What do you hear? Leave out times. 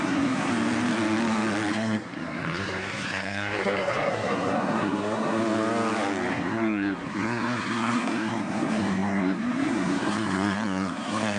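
Several MX2 motocross bikes' engines revving hard, their pitch rising and falling as the riders accelerate up and over a jump.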